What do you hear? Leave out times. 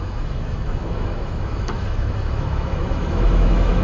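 Steady low rumble of an idling vehicle engine.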